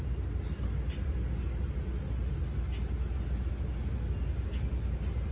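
A CTA 5000-series rapid-transit railcar running along the track: a steady low rumble, with a few faint short ticks now and then.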